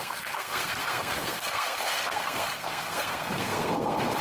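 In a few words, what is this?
wading water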